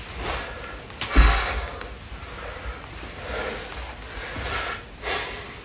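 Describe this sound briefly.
A man breathing quietly through a single-leg exercise.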